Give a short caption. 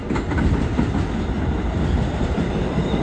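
R211A subway train pulling out.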